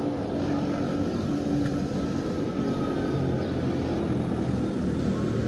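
Wengernalpbahn electric rack-railway train running steadily, a continuous motor hum over rolling noise.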